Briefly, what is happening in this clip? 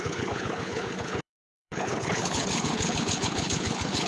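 Single-cylinder diesel engine of a two-wheel walking tractor running steadily while under way, a rapid, even chug of firing pulses.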